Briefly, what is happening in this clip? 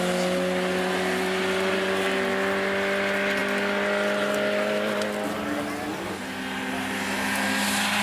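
Racing car engines at high revs accelerating hard uphill.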